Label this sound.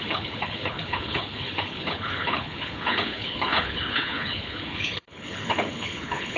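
spatula stirring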